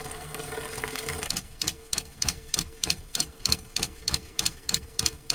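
An RV's SHURflo 12-volt diaphragm water pump with a faucet open only partway: water runs steadily for about two seconds, then the pump chugs in rapid even pulses, about four a second, and stops abruptly near the end. This pulsing is the pump cycling because the faucet is not fully open and there is no accumulator tank on the pump's outlet.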